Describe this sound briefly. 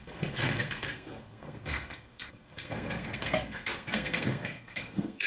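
Cross-shaped lug wrench working on the wheel bolts of a jacked-up car: scattered metallic clicks and scrapes.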